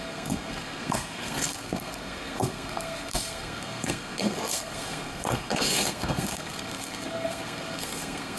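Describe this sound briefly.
Slime being stretched and pressed by hand, giving sticky pops and crackles.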